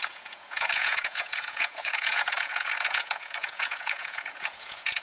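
Unbolted metal window regulator and its motor rattling and clicking against the inner sheet metal of a Mazda MX-5 (Eunos Roadster) door as they are worked by hand through the access hole. Irregular, quick clatter that starts about a second in.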